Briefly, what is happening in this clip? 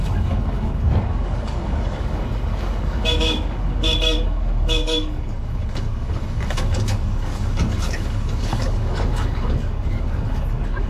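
Off-road jeep running over a rough track, a steady low engine rumble with knocks and rattles from the bumpy ride.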